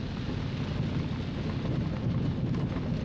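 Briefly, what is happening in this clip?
Heavy rain pouring down on a moving Toyota Land Cruiser 79, with a dense patter of drops over a steady low rumble of the engine and tyres on a wet dirt road.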